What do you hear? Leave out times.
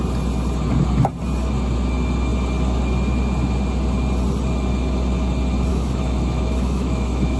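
A boom truck's engine runs steadily under load while its crane hydraulics lift the wrecked cornhead.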